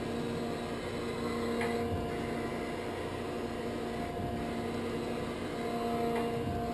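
Gallmeyer & Livingston Grand Rapids 560 surface grinder running: a steady motor and pump hum with a faint tone in it, and a light knock about one and a half seconds in.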